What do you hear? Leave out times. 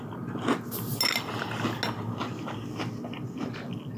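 Eating crunchy cereal: a spoon clinks against the bowl at irregular moments, with crunching and chewing between the clinks.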